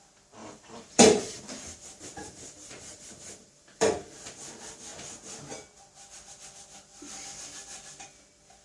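A cloth rubbing over a metal cooking pot in quick strokes, broken by two sharp metal clanks, about half a second in and about three and a half seconds in.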